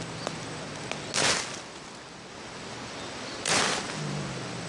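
A faint low growl from an unseen animal hidden in the undergrowth, which the filmer suspects is a leopard cat, broken by two sharp, loud bursts about two seconds apart.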